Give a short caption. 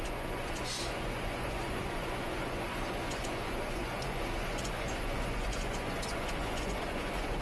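Steady road noise inside a moving car: engine and tyres on pavement.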